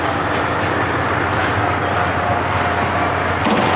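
Steady rumbling noise with a faint held hum beneath it.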